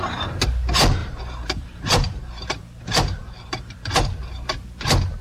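Slide hammer being worked to pull an ignition lock out of a car's steering column: a sharp knock about once a second, six in all, each with a lighter click about half a second before it as the weight is thrown back.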